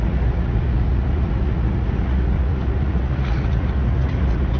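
Steady low drone of a Mercedes truck cruising at motorway speed, heard inside the cab: engine and tyre rumble.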